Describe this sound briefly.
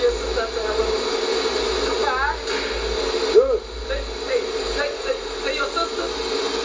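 Indistinct voices talking over a steady hum and low rumble of factory machinery.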